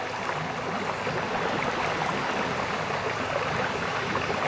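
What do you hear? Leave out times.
A steady rushing noise like running water, with no tones or beat in it.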